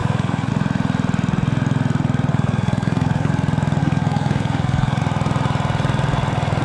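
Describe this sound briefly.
Small single-cylinder engine of a 1960s Essick road roller running steadily while the roller is driven, at an even level throughout.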